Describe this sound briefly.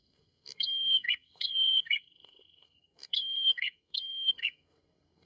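Caged prenjak singing its lure call.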